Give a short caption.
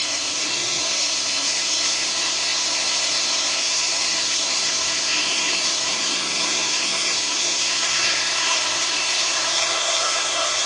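Plunge router with a straight bit running at speed in pine.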